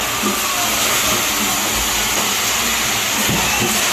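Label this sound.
voices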